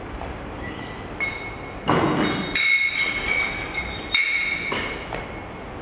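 15 kg steel women's weightlifting bar clanking and ringing as it is lifted and caught: a few sharp metallic clanks, the loudest about three and four and a half seconds in, each leaving a high ringing tone that fades.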